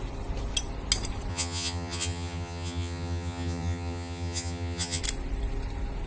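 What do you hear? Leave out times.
Hex key turning in a steel-and-aluminium disassembly jig clamping an endoscope camera head, giving scattered light metallic clicks and clinks.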